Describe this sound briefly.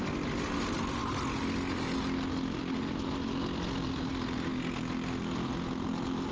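Racing kart engine heard onboard, running hard at racing speed.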